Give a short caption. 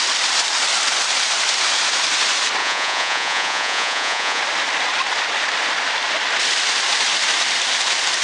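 Waterfall: water cascading over rocks in a steady, loud rush.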